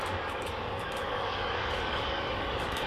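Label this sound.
jet airliner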